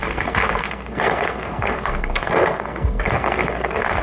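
Long metal bar spoon stirring ice cubes in a tall glass, the ice clattering and clinking against the glass in repeated bursts.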